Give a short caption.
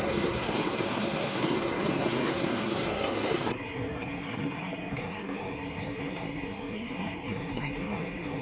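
Small rocky mountain stream rushing steadily through a riffle.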